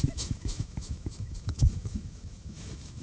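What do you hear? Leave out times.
A man laughing helplessly.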